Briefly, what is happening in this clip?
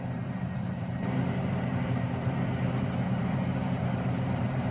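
Forage harvester and tractor engines running steadily while chopping maize, with a constant high whine over the diesel drone.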